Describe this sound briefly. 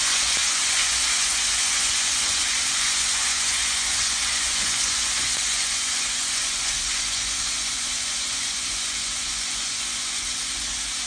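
Small pieces of raw chicken sizzling in oil in a hot non-stick frying pan over high heat.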